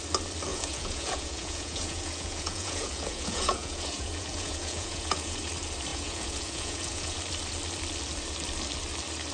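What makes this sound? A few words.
frying food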